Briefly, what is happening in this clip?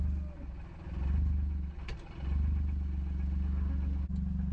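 Beef cattle mooing, with a few rising calls, over the steady low hum of an idling John Deere utility vehicle.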